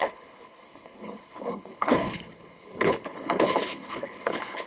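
A few sharp knocks and clatters with a bright metallic click, from things being handled and shifted in the back of a car.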